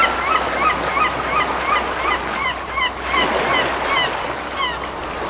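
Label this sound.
seagull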